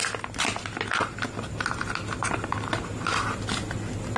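Clear plastic blister pack of an ink cartridge crinkling and crackling as it is peeled open by hand, in short irregular crackles with a few louder snaps.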